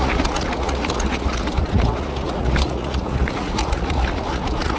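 Wind rumbling on the microphone, with a scatter of small, sharp clicks and ticks throughout.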